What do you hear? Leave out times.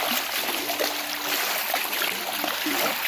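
Water lapping and splashing in the shallows at a lake's edge as a dog wades, with many small irregular splashes.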